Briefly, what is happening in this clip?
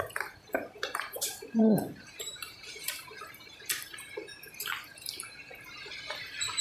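Close-miked eating by hand: wet chewing and lip-smacking clicks.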